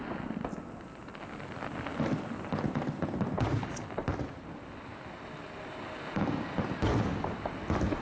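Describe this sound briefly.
Fireworks display: aerial shells and low fountains firing and bursting, a dense run of bangs over continuous crackling.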